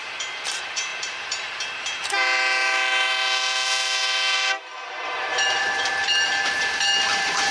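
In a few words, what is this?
train horn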